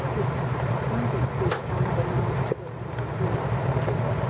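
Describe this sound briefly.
Fire trucks' diesel engines running steadily with a low hum.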